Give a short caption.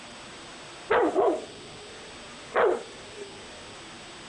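Eight-month-old dog barking in four short bouts.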